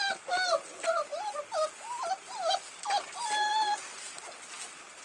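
American bulldog puppy whining and yelping: a quick string of short high cries, about three a second, each bending up and down in pitch. The last is one longer, steady whine, a little past halfway, after which the cries stop.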